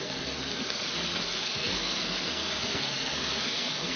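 Pork large intestine frying in a hot wok, a steady sizzling hiss as dark soy sauce is poured in over it.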